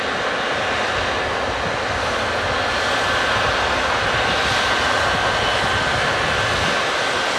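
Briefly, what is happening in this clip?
Boeing 777's twin jet engines running steadily: a continuous even rush of engine noise with a faint steady whine.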